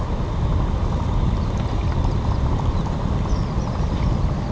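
Wind rumbling steadily on an action camera's microphone while a baitcasting reel is cranked, with faint ticking over the rumble.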